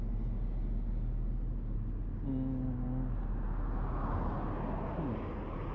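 Steady rumble of traffic on a busy highway. A short steady tone sounds about two and a half seconds in, and about halfway through a vehicle passes close, its pitch falling as it goes by.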